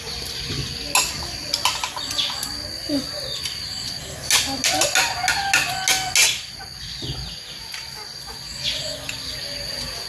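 Metal spoon clinking and scraping against a dish as a child eats, with a quick run of about seven sharp clinks near the middle.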